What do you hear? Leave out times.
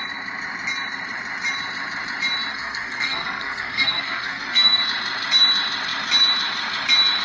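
N scale model freight train running past: a steady high whine from the locomotive.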